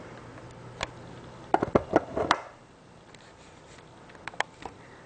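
A scatter of sharp clicks and taps: one about a second in, a quick cluster of louder ones near two seconds, and a few faint ticks near the end.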